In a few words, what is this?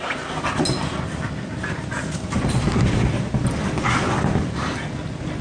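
dog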